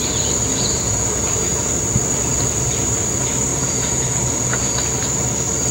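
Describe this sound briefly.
Forest insect chorus.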